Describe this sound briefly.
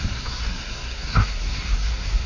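Churning river whitewater rushing and splashing close against a pole-mounted action camera, with a heavy low rumble of water buffeting the camera.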